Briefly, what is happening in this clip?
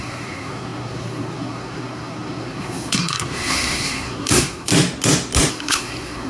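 Ball-peen hammer tapping the brass armor front of an antique Yale mortise lock held on an anvil, to repair the front plate.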